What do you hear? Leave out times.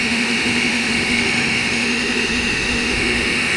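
Electric blender running steadily as it purées soaked dried chiles into a paste.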